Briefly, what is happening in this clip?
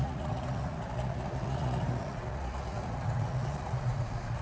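Dodge Challenger R/T's V8 running at idle as the car rolls slowly, a steady low exhaust rumble with no revving.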